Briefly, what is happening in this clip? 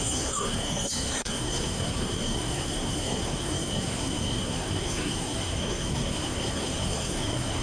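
Steady high insect chorus droning at two pitches. Over it come short, sharp, high chirps from an animal.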